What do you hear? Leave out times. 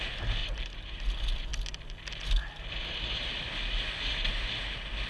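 Mountain bike riding fast down a dirt trail, heard from a helmet camera: a steady high rush of tyre and wind noise, broken by several heavy thumps as the bike hits bumps and jump landings.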